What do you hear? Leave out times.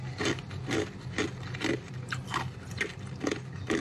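Teeth biting and chewing a hard, frosted block of ice.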